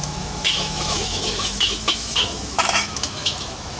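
Steel spatula knocking and scraping against a steel wok while stir-frying char koay teow, giving several sharp, irregular clanks and a short scrape near the three-second mark. A steady low hum runs beneath.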